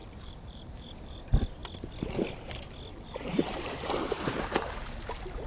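A large blue catfish thrashing and splashing at the water's surface while being brought to a landing net, with a few sharp knocks, the loudest about one and a half seconds in, and a spell of heavy splashing in the second half.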